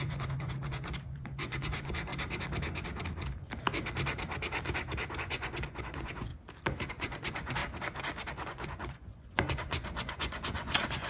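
A silver coin scratching the coating off a paper scratch-off lottery ticket in quick back-and-forth strokes, in several runs broken by brief pauses.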